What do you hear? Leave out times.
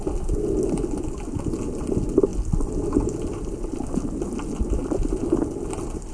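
Underwater ambience: a dense, continuous crackle of small clicks over a low rumble of moving water, which the diver takes for small rocks rolling across the sea floor in the current and tide.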